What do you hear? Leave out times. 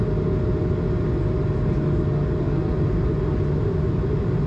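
Steady cabin noise of an Airbus A220 in the climb: the hum of its Pratt & Whitney PW1500G geared turbofan engines mixed with airflow, heard from a seat beside the wing.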